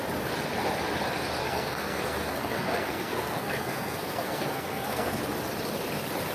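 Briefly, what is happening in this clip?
Steady rain falling on floodwater.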